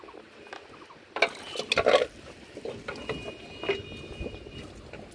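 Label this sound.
footsteps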